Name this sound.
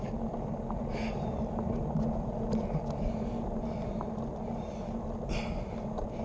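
bicycle wind noise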